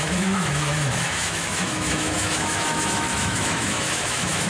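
Wet sanding of automotive primer on a steel pickup-bed panel by hand, using 320-grit wet/dry sandpaper on a flexible sanding block. It makes a steady, rhythmic rasp of quick back-and-forth strokes.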